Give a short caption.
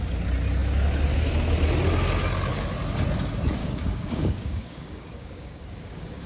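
Japanese railway level-crossing warning bell ringing in a steady repeating pattern as a Meitetsu train runs by on the Mikawa Line.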